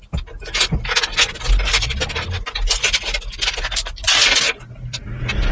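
Scraping, rubbing and light clicks of a fan-fitted water-cooling radiator being handled and positioned against the front of a PC case, with a louder scrape about four seconds in.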